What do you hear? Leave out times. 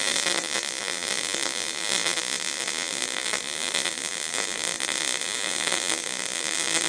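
MIG welding arc from an Eastwood MIG 250 feeding 0.025 in wire into steel, a steady crackle as a vertical-up weld is run without a break.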